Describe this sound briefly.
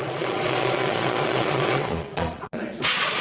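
Electric motor of a drill-press-style jug-washing machine running steadily, spinning a brush inside a large plastic water jug.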